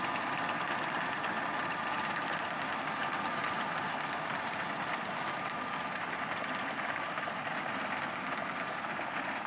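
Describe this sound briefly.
Tractor running with a manure spreader working behind it: a steady, dense mechanical rumble full of fine rattling and clatter.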